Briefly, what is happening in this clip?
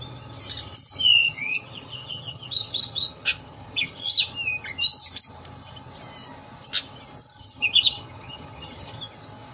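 A caged tledekan gunung singing short, high, sweet whistled phrases with pauses between them.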